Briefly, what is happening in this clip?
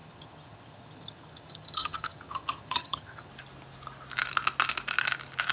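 A person biting and chewing a crunchy chip.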